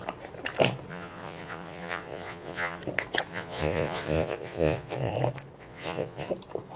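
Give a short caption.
French bulldog eating, chewing and smacking its lips in a run of quick wet clicks.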